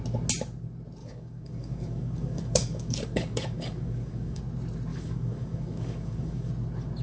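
Metal screw band being twisted onto a glass mason jar over its lid, with a few sharp metal-on-glass clicks and scrapes as it turns. A low steady hum runs underneath.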